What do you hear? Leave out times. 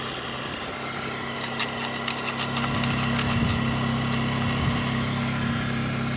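Honda CBF 150's single-cylinder four-stroke engine idling steadily after a cold start in freezing weather, with a steady low hum.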